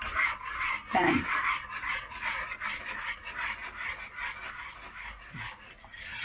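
Wire whisk stirring thickening pastry cream in a pot, scraping with a fast, even rhythm.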